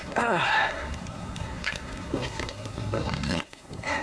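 Greenhouse polyethylene film crinkling and rustling as hands work it along a PVC pipe, loudest about half a second in, with scattered light clicks of plastic clips and pipe being handled. A steady low hum runs underneath.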